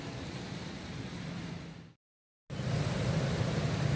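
Steady city traffic noise: engines and tyre hiss on a wet road. It fades out about halfway, there is a brief dead gap, and then the traffic comes back louder and closer.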